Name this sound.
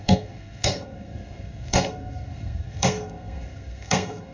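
hammer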